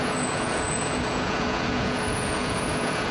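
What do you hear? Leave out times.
A CRH1 electric multiple unit standing with its onboard equipment running: a steady rushing hum with a couple of faint steady tones under it.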